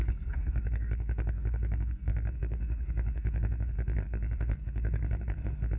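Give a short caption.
Off-road vehicle's engine and driving noise heard through a camera mounted on its hood, moving along a rough dirt trail.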